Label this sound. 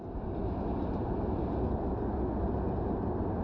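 engine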